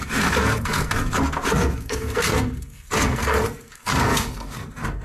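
Metal scraping, knocking and rattling as the metal fire box of a gas fire is prised loose from its marble surround with a flat tool, in a run of uneven scrapes and knocks.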